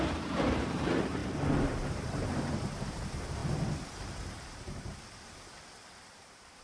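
Rolling thunder over a steady rain hiss: a clap breaks in just after the start and rumbles in several swells for about four seconds before fading back into the rain.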